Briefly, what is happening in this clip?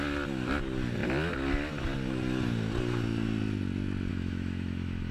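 Bored-out Kawasaki KLX dirt bike's single-cylinder four-stroke engine revving up and down under hard riding, its pitch rising and falling again and again with throttle and gear changes.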